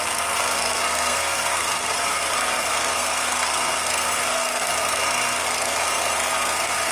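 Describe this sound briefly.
Steady machine hum with an even hiss, unchanging throughout. It is not a sound of the pictured scene, since the film is silent.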